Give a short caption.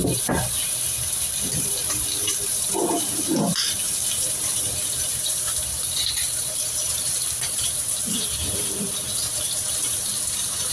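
Bacon sizzling steadily in a frying pan, with a few sharp knocks and clatters.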